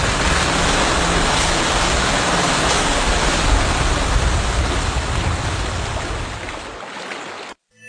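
Steady rushing noise of wind and lake water around a small wooden fishing boat out on open water, fading away and cutting off near the end.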